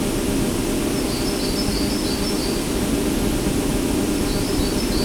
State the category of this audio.
Soundscapes > Nature